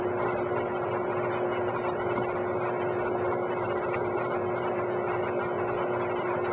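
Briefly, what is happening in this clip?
Steady machine hum: one constant tone over an even hiss, unchanging throughout.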